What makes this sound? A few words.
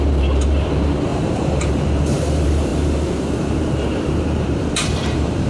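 outdoor ambience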